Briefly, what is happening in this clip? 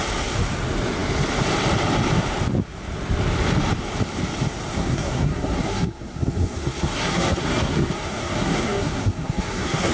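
Small sea waves breaking and washing up on a sandy beach, their noise swelling and easing with each wave, with wind buffeting the microphone.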